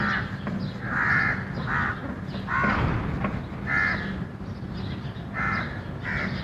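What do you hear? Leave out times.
Crows cawing.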